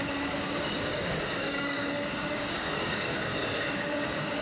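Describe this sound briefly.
Amtrak Auto Train passenger cars and autorack car carriers rolling past at speed: a steady rumble of steel wheels on rail.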